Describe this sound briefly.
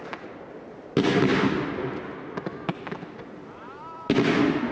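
Aerial firework shells bursting.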